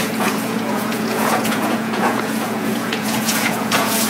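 Two Alaskan Malamute puppies tugging and scuffling over a rope toy on a tile floor: scattered light clicks and scrapes of claws and toy, over a steady low hum.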